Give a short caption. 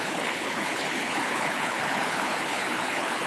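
A shallow river running fast over rapids and around boulders: a steady, even rushing of water.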